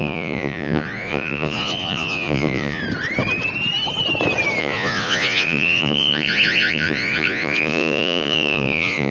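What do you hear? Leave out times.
Distant fireworks crackling and popping.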